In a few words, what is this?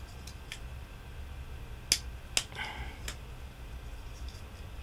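plastic toy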